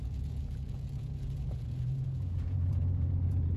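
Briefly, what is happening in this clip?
Pickup truck driving, heard from inside the cab.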